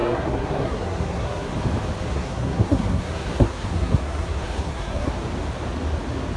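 A locomotive horn's chord cuts off right at the start, then the passenger train rumbles along the track with a steady rush of wind and river water. Two sharp knocks come about three seconds in.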